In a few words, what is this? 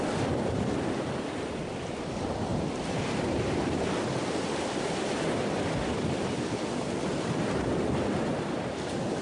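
waves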